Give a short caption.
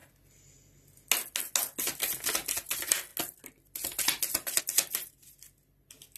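A deck of tarot cards being shuffled by hand.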